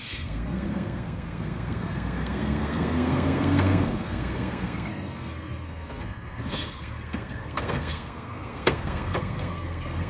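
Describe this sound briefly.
Heil front-loader garbage truck's diesel engine running and revving as its hydraulic arm lifts and tips a green yard-waste cart, with several sharp clanks of the cart and a short beeping alarm.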